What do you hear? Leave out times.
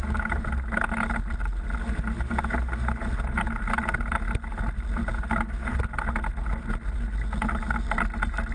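Off-road vehicle engine running steadily at low speed, a heavy continuous rumble, while the vehicle crawls over rocks with frequent knocks and jolts.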